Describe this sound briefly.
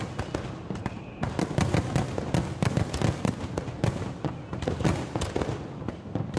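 Large aerial fireworks display.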